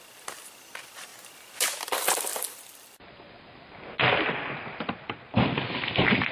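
A homemade wooden club swung into a water-filled plastic bottle: a sharp whack about three and a half seconds in, then another loud hit about a second and a half later with a noisy spray of water and clatter. Two shorter knocks come about one and a half seconds in.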